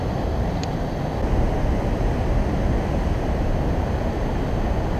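Steady wind rumble on the microphone, mixed with the wash of ocean surf breaking against the rocks.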